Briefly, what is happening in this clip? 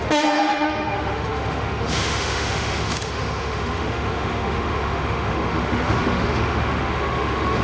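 British Rail Class 14 diesel-hydraulic locomotive D9531, its Paxman Ventura V6 diesel running.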